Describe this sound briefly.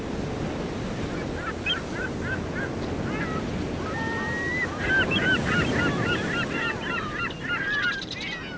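Surf washing on a beach.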